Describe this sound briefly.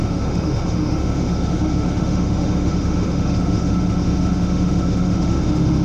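Engine and road noise of a vehicle driving slowly in traffic, heard from inside the cab.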